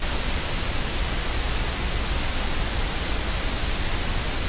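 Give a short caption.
Steady, loud static hiss from the nest camera's audio feed.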